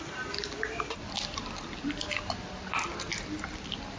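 A person chewing a mouthful of pumpkin pie close to the microphone: faint, irregular wet mouth clicks and smacks.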